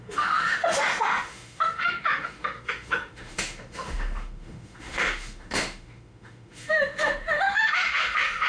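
A woman laughing in bursts, with a few sharp smacks a little after the middle.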